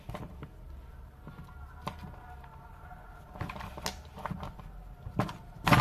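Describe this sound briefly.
Scattered small clicks and knocks of hands working the wires off an angle grinder's trigger switch and handling its plastic housing.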